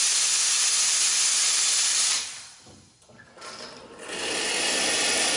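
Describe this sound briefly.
Steam hissing hard out of an Astoria Gloria AL1 lever espresso machine in two long blasts.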